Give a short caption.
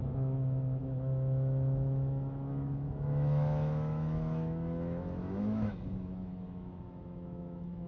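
Honda Civic Type R FK8's turbocharged 2.0-litre four-cylinder, tuned to about 400 wheel horsepower, driven hard.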